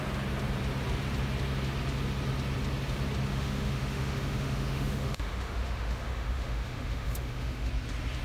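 Jeep Wrangler driving on beach sand, heard from inside the cab: steady engine hum with tyre and wind noise. A click comes a little past halfway, and after it the engine hum drops away.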